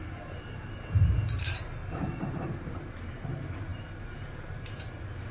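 A nonstick kadai being shifted on the gas stove grate: a dull knock with a short scrape about a second in, then a couple of faint clicks near the end. A faint steady low rumble runs underneath.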